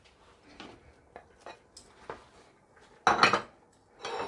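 Kitchenware clinking and knocking against a stainless steel cooking pot as pieces of pomo (cow skin) are tipped in from a bowl: a few light clicks, then a loud clatter with a short ring about three seconds in and a smaller one near the end.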